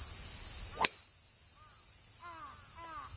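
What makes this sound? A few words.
golf club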